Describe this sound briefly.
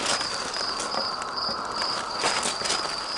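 Crickets chirping in a steady, fast-pulsing high trill. Over it, rustling and sharp clicks and knocks from close handling.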